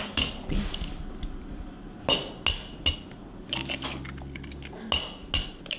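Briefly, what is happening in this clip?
Eggs being cracked on the rim of a mixing bowl: a series of sharp taps and clicks, several of them setting the bowl briefly ringing.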